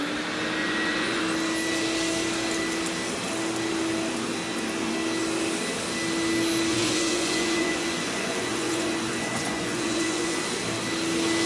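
Hoover backpack vacuum cleaner running steadily with a held whine, its motor settling at full speed in the first moment, while the floor tool is drawn over carpet.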